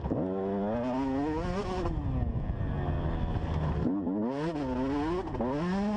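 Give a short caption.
KTM 150 SX two-stroke motocross engine under hard riding, revving up and falling back over and over as the rider shifts and rolls on and off the throttle. Wind rushes over the helmet-camera microphone.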